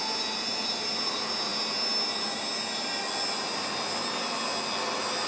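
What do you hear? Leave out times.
Colliery winding engine running with its large rope drum: a steady mechanical whine carrying several held tones.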